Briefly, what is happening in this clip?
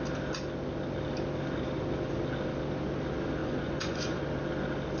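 Light handling clicks on a JG M4 CQBR airsoft rifle over a steady background hum.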